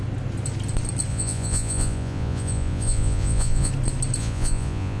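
Hands rolling dough balls and setting them on a wooden board, with bangles on the wrist clinking and several sharp knocks, five or so, over a steady low hum.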